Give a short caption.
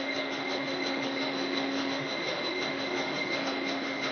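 Vecoplan VAZ 2000 industrial waste shredder running with a steady mechanical hum and a rapid, even ticking. Its feed ram is pushing wood and a piece of tramp metal toward the rotor.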